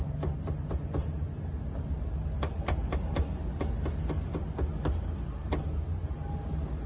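Cleaver chopping vegetable stalks on a wooden chopping block: quick, even knocks about four a second, in two runs with a pause of over a second between them, and one last cut after. A steady low rumble runs underneath.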